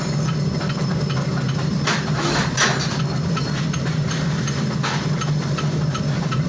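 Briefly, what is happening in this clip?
Forging hammer/power press machinery running with a steady low drone, with scattered light metallic clanks and knocks as hot steel is handled at the die.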